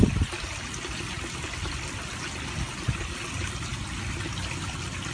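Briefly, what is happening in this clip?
Steady trickling and splashing of water running into a garden pond over rocks, with a low rumble underneath.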